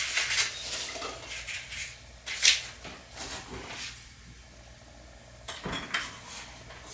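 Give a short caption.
Unpacking a cardboard box: rustling of the box and its packing with clunks and clinks as the containers of epoxy are lifted out and set on a counter.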